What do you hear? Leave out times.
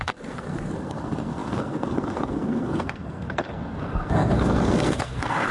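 Skateboard wheels rolling over concrete, with several sharp clacks of the board popping, hitting ledges and landing.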